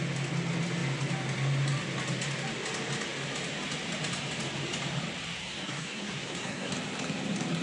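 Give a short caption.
N-gauge model trains running on the layout: a steady small-motor hum that swells and fades, with fast fine clicking of the wheels on the track.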